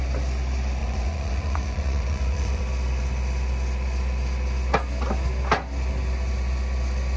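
Hyundai 160 excavator running with a steady low drone, its magnet hanging still over a bin of scrap metal. Two sharp metallic clanks come about four and a half and five and a half seconds in.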